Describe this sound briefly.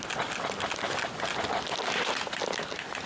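Footsteps pushing through tall grass and brush, with the stalks rustling.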